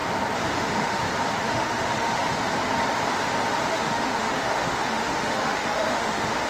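Mexico City Metro train running steadily, heard from inside the carriage: a constant rumble and rush of running noise with a faint steady whine over it.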